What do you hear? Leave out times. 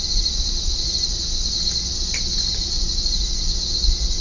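Crickets chirping in a steady, pulsing high-pitched chorus.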